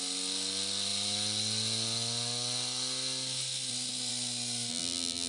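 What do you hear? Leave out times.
BMW R1200R's boxer-twin engine accelerating hard through the gears.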